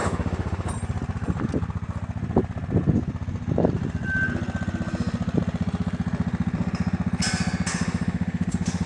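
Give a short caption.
A car on the move: a steady engine and road hum.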